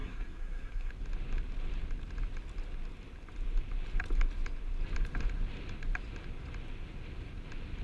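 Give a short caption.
Mountain bike rolling down a dirt and rock trail, heard from a helmet-mounted camera: wind buffeting the microphone in uneven gusts over a steady hiss of tyres on dirt, with scattered clicks and rattles from the bike over rocks.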